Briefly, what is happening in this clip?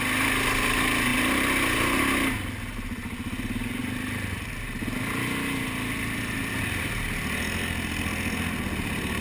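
Suzuki DR-Z400 single-cylinder dual-sport motorcycle engine running under load, revving up and down as it is ridden along a wet trail.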